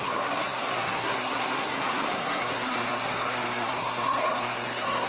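Steady bubbling and running water of an aquarium, with a constant low hum underneath.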